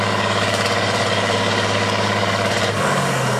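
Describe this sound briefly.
Tatra 813 8x8 truck's V12 diesel engine running steadily under heavy load as the truck climbs a steep bank.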